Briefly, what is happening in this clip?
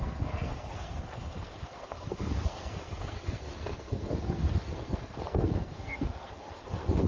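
Wind buffeting the microphone: an uneven low rumble that rises and falls in gusts.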